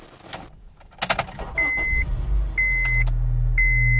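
A few sharp clicks, then a vehicle engine comes up to a steady low idle while a warning chime beeps about once a second.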